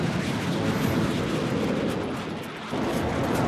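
Loud, steady roar of fighter jet engines flying past in formation. It sags slightly, then jumps abruptly back to full loudness about two and a half seconds in.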